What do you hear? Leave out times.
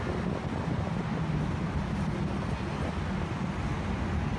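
Steady rumble of road traffic.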